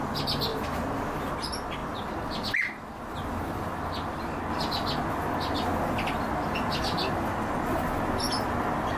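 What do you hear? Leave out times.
Several pet birds chirping.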